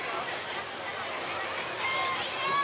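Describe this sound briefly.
High-pitched shouted calls of Awa Odori dancers.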